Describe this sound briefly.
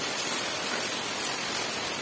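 Rubber floor squeegee scraping across wet ceramic tiles in a run of quick strokes.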